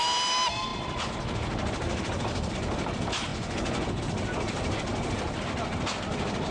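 Kč4 narrow-gauge steam locomotive's whistle giving one short blast just after the start, then the train running along the 750 mm track with a steady rumble and a sharp click every two or three seconds.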